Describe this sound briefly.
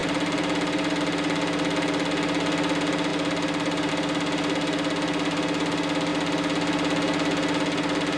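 Metal lathe running with a four-jaw chuck spinning, the turning tool hogging material off the workpiece.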